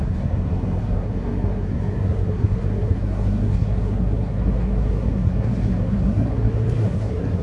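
Scania K230UB city bus heard from inside the cabin while cruising at speed: a steady low drone of its rear-mounted nine-litre five-cylinder diesel and road rumble, with a faint whine that drifts slowly in pitch.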